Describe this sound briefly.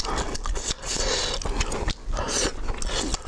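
Close-miked eating sounds: wet chewing and mouth smacking on soft rice and wide glass noodles from a self-heating hotpot, with chopsticks lifting bites from the tray.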